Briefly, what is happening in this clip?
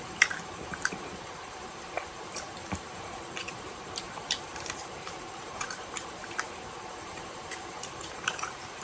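A person chewing a barbecue chicken wing with mouth close to the microphone: faint, with scattered short wet clicks and smacks.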